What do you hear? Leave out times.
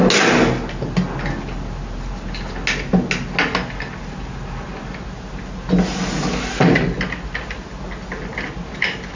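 Metal clicks and knocks from an MK200 T-handle vending-machine lock as its handle and spindle are pushed straight in through the three-part locking nut.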